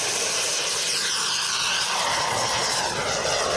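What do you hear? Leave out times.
Gas turbine of an RC model jet (an ATJ turbine) running in flight, with a high steady whine over a loud rushing noise.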